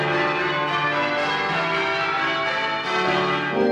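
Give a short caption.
Many church tower bells, swung full circle on their wheels, ringing at once in overlapping patterns.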